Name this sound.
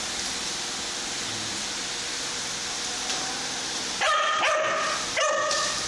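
dog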